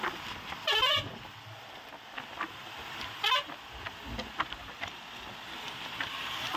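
A vehicle horn honks twice, a short blast about half a second in and a briefer one about two and a half seconds later, over the steady road and engine noise of the moving vehicle.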